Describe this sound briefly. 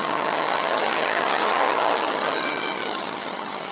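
A passing road vehicle.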